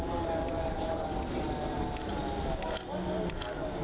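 Cabin noise of a Flyer trolleybus under way: a steady low rumble with occasional short clicks and rattles.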